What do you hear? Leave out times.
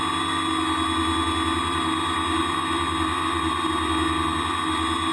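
ArduCopter multirotor's electric motors and propellers whining steadily in a hover, heard from the camera on board the craft.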